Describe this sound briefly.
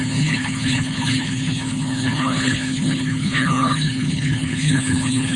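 Daiwa 24 Luvias LT3000-H spinning reel being cranked by hand, its rotor turning with a faint, even whir and fine ticking, over a steady low hum.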